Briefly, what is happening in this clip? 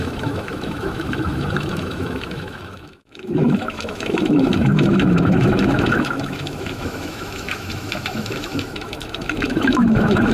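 Scuba regulator breathing heard underwater.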